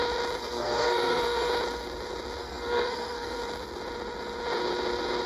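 GE AM/FM stereo clock radio being tuned across the FM band between stations: hiss and hum from its speaker, with faint tones of station audio fading in and out as the dial moves.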